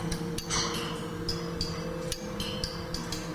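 Motion-triggered kinetic sound sculpture built around finned metal discs, giving a string of irregular light metallic ticks and pings that each ring briefly, like raindrops. A steady low hum runs underneath.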